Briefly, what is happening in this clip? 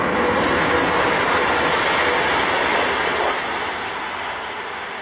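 Passenger multiple-unit train passing at speed.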